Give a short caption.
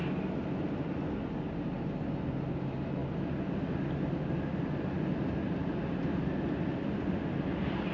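Volvo FH 540 truck's six-cylinder diesel engine and road noise heard from inside the cab while driving, a steady low drone.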